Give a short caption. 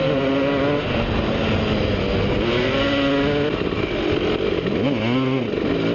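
Trail dirt bike engine heard close up from the bike being ridden, revving hard, its pitch climbing and dropping again and again as the rider throttles up and changes gear.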